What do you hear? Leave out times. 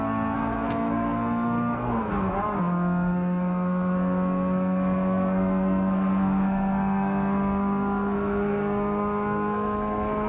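Toyota Starlet EP91 race car's 1.3-litre 4E-FE four-cylinder engine at racing revs, heard from inside the stripped, roll-caged cabin.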